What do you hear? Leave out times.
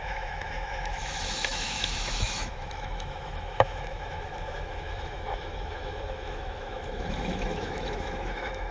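Scuba diver breathing through a regulator underwater.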